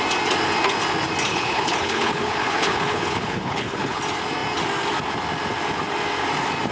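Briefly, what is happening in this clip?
TAFE tractor's diesel engine running steadily under load, driving the hydraulics of its tractor-mounted backhoe as it digs, with small swells in level.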